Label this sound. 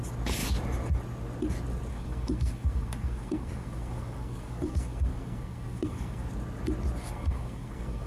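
computer mouse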